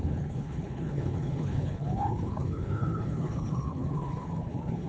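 A siren wailing once: the tone climbs for about a second, about two seconds in, then slowly falls away. Under it runs a steady low hum of engines and road traffic.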